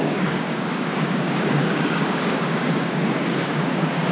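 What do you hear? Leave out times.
Ocean surf washing against the rocks at the foot of the sea cliff, mixed with wind on the microphone.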